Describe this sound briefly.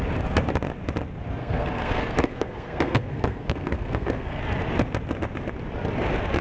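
Aerial firework shells bursting in a dense, rapid barrage: many sharp bangs and crackles in quick succession over a continuous low rumble.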